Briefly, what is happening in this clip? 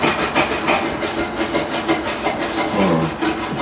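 Pots, pans and dishes being handled and scrubbed at a sink.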